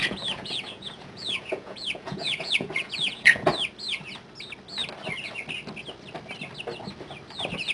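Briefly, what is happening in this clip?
A brood of 30-day-old mixed-breed chicks peeping without pause, many short falling peeps overlapping one another. Occasional soft thumps and rustling come through underneath.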